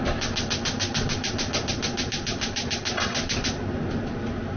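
A fast, even run of sharp hissing ticks, about seven a second, from the gas stove and the lidded frying pan of gyoza steaming on high heat. It starts just after the beginning and cuts off suddenly after about three and a half seconds.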